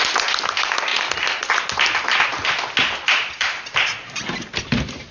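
A small group clapping, with dense irregular claps that thin out and die away about five seconds in.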